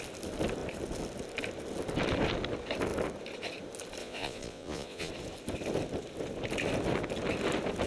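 Footsteps crunching through deep, fresh snow at an uneven walking pace.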